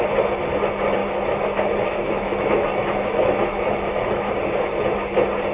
Washing Machine Washing cycle (contact mic)
Washing machine doing a washing cycle, recorded with a contact microphone.
mono, contact mic (JrF)